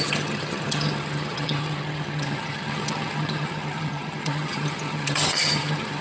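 Chopped onion, garlic and nigella seeds sizzling in hot oil in a metal kadai while being fried until reddish. A steel spoon scrapes and clinks against the pan a few times, loudest just before the end.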